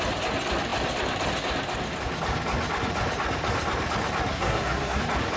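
Band sawmill's engine and machinery running steadily with a dense, even noise.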